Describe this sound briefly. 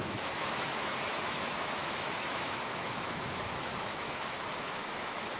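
Heavy rain pouring steadily.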